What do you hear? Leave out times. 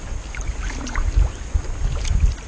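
Kayak paddling: the paddle blades dipping and splashing into the water at an irregular pace.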